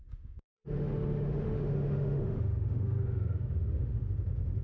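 Engine of a 1000cc Polaris RZR dune buggy running steadily, heard from the driver's seat, starting about half a second in. Its pitch drops a little partway through.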